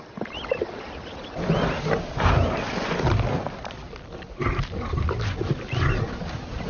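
Lions growling in low, uneven bursts while feeding on a hippo calf's carcass.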